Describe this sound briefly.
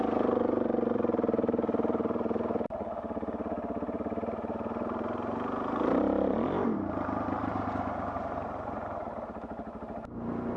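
Dual-sport motorcycle engine running under way, heard from the bike itself, its pitch rising and dropping several times as the rider works the throttle and gears on a dirt road.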